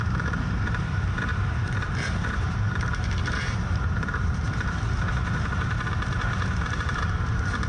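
Kawasaki KDX220 two-stroke single-cylinder dirt bike engine running steadily at low revs. Other dirt bike engines are running close by.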